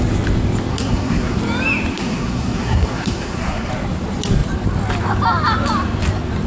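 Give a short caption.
Steady rolling rumble of a child's bicycle with training wheels on a paved path, with a few sharp clicks scattered through it.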